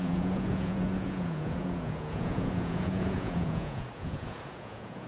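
Small boat's motor running steadily, its pitch wavering a little, over rushing water and wind; the engine sound fades down about three and a half seconds in.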